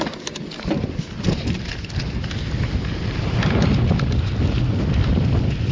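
Mountain bike rolling fast down a dirt trail: tyres on the dirt and scattered clicks and rattles from the bike, under a low wind rumble on the microphone that builds after about a second as the bike picks up speed.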